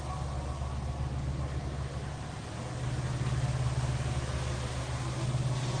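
Kongskilde suction blower, a pneumatic grain conveyor, running steadily: a continuous low machine drone with rushing air over it, growing a little louder about halfway through.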